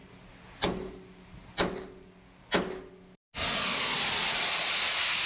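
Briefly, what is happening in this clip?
Oxy-fuel cutting torch flame giving a loud, steady hiss as it heats rivets on a steel truck chassis rail.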